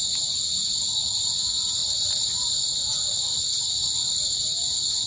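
Steady insect chorus at dusk: a continuous high-pitched shrilling in two steady pitch bands, with no let-up.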